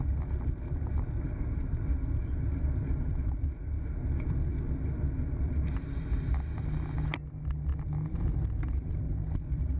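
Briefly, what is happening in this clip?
Wind rushing over the microphone of a bicycle-mounted camera while riding, a loud steady low rumble, with frequent small clicks and rattles as the bike rolls over the pavement.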